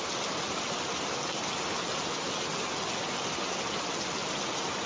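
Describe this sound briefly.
Steady rain: an even, unbroken hiss of many drops, with scattered single drops ticking through it.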